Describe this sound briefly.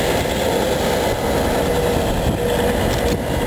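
Wadloper diesel railcars running in the yard during shunting, a steady diesel engine drone.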